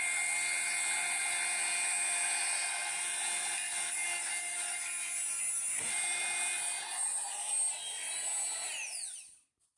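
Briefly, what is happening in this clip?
Dremel rotary tool with a cut-off disc running at a steady high whine while cutting a small crimp-on plug connector held in a vise.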